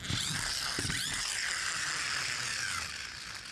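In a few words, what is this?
toy car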